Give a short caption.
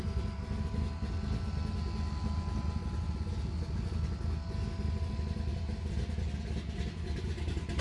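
1967 Chevelle SS's 496 cubic-inch big-block Chevrolet V8 idling steadily through its 3-inch exhaust, with a deep, even note.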